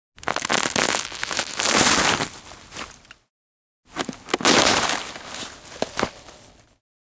Foley Natural Ice Breaking Sequence Stereo
Sequence, Ice Breaking in Iceland.
Gear : Tascam DR-05
break, breaking, crack, cracking, crunch, crush, foley, ice, ice-crack, iceland, natural, scratch, smash, tascam, winter